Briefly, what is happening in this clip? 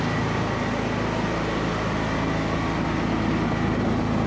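Portable board edger running steadily, its engine and spinning saw blades making a loud, even drone with a thin whine on top.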